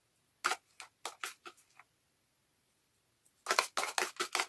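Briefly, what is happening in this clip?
Small metal spoon scraping chopped sausage and rice out of a plastic container onto dough, in rapid scratchy strokes.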